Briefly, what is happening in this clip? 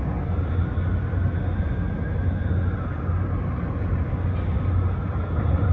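An emergency vehicle siren wailing faintly.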